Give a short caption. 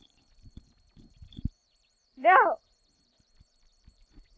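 Mostly quiet, with a few faint clicks and soft bumps.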